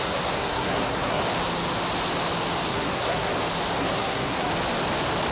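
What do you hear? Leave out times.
Electric motor and propeller of a 2.55 m Piper PA-18 RC model (6S, 2.5 kW) running under power, heard from an onboard camera: a loud, steady rush of propeller wash and airflow, with a faint steady hum underneath.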